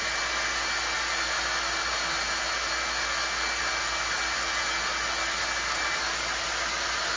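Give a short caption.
Small handheld hot-air dryer blowing steadily, with a constant motor hum and whine. It is drying a fresh coat of white PVA paint on a wooden box.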